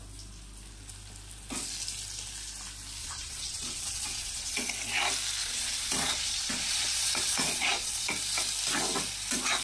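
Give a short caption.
Food frying in hot oil in a black kadai, with a metal spatula clacking and scraping against the pan.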